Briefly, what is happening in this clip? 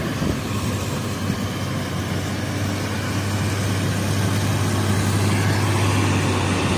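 Diesel engine of a heavily loaded Hino truck pulling up a steep mountain hairpin.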